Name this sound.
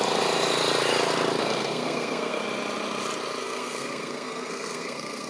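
motor vehicle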